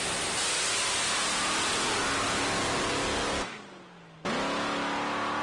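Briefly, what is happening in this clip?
Supercharged 6.6L Duramax diesel drag engine in a dragster. It winds down with falling revs.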